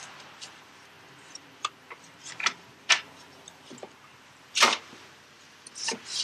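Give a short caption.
Irregular metallic clinks and knocks of hand tools, bolts and clutch parts being handled while the clutch disc and pressure plate are fitted to the engine's flywheel.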